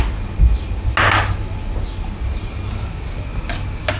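Two sharp clacks of kitchen utensils and cookware, about a second apart, then a faint tap near the end.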